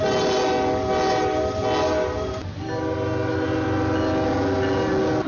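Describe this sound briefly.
Horns of CSX diesel freight locomotives, sounded in a string of short clips that cut abruptly one to the next, with the rumble of the passing train underneath.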